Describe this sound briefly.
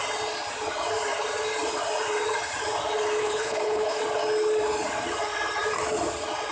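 Electric hand mixer running steadily, its beaters whipping eggs, sugar and cake emulsifier in a plastic bowl until the batter is pale and fluffy. A steady motor whine carries on throughout, with a few sharp clicks.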